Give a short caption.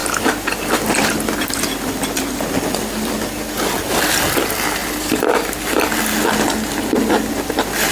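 Chewing of soy-braised pig ear, the cartilage crunching in irregular bites with wet mouth clicks.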